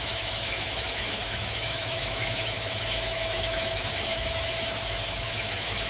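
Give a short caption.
Steady machine hum with one constant mid-pitched tone, a low rumble and a high hiss, broken by a few faint clicks.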